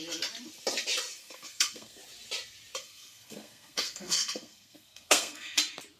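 A metal utensil scraping and clinking against a steel kadai and a steel plate as fried potato pieces are lifted out of the pan: a series of separate clinks and short scrapes, the sharpest about five seconds in.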